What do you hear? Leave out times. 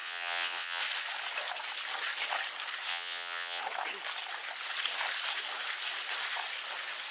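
Mountain bike tyres rolling fast over a trail carpeted in dry fallen leaves.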